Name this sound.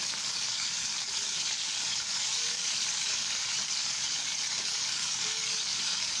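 frying meat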